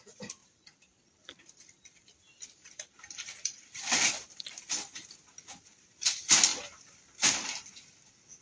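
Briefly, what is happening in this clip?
Dry banana leaves rustling and crackling in short, scattered bursts as a pole is pushed and worked up through the banana plant.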